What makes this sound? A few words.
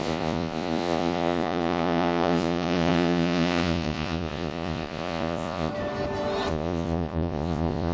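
turboprop aircraft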